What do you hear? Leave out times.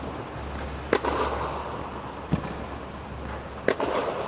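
Tennis racket strings striking the ball on forehand drives.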